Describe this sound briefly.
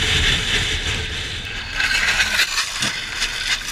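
Wind rushing over a moving motorcycle with its engine running underneath.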